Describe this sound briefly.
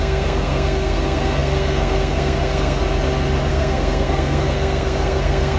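Loud fan in the passenger saloon of an Alexander Dennis Enviro200 bus: an unchanging rushing drone with a steady mid-pitched whine, over the low hum of the bus running.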